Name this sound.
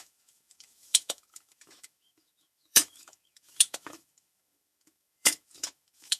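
desoldering pump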